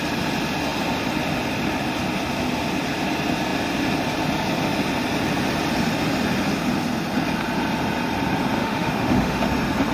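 Motorcycle running steadily at highway speed: an even engine hum under a constant rush of wind and road noise.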